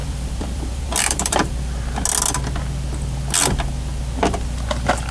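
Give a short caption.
Socket wrench clicking in about five short runs while the door speaker's mounting screws are tightened. The undersized screw heads are gripped through a socket padded with electrical tape.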